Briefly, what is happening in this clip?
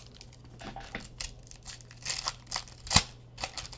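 Trading-card pack wrappers being torn open and crinkled as the cards are handled: a string of short rips and rustles.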